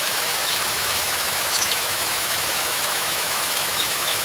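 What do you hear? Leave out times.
Waterfall rushing steadily, with brief high bird chirps now and then.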